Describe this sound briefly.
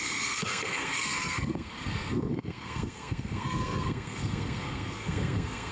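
RC short course truck's motor whining, rising and falling in pitch as the truck speeds up and slows on the dirt track, over a heavy wind rumble on the microphone.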